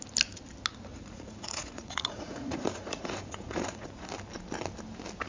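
A person chewing crispy fried food with her mouth closed: irregular small crunches and wet mouth clicks.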